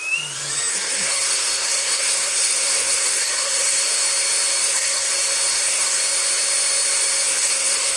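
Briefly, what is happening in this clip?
Drill/driver started slowly.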